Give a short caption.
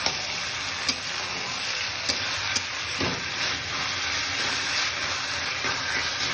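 Sliced onions sizzling in hot oil in a steel kadhai while a metal spatula stirs and scrapes them around the pan.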